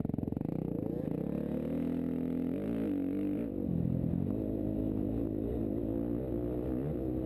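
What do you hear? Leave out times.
KTM 350 XC-F's single-cylinder four-stroke engine revving hard through the gears, its pitch repeatedly climbing and dropping as the rider accelerates and rolls off along a dirt trail.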